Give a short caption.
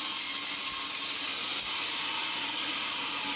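Band sawmill blade cutting lengthwise through a large teak log: a steady, loud hiss over the machine's running hum.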